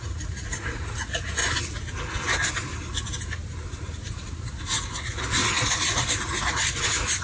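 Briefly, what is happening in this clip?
Small scissors snipping through thin cardstock in short, irregular cuts while fussy-cutting small stamped shapes; faint overall.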